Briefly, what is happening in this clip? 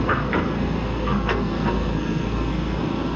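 Volvo EC210D excavator's D5E diesel engine running steadily under test, now that a new fuel pressure sensor has been fitted and it no longer stalls.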